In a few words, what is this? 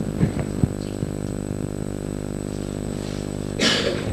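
mains hum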